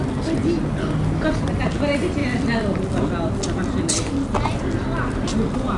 Vulytsya Festyvalʹna, Slavutych, Kyivska oblast, Ukrajina - Workers returning to the housing estate